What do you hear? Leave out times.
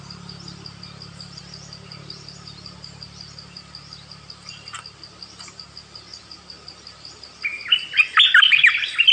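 Bulbuls (นกดอกแตง, 'merbah') in a trap cage calling.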